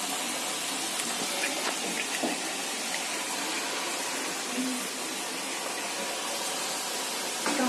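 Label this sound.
deep frying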